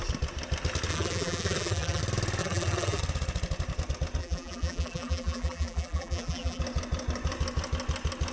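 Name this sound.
motorcycle engine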